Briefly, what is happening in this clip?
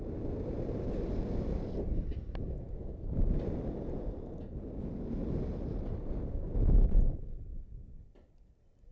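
Rushing wind buffeting the jumper's camera microphone during rope-jump swings, loud and mostly low.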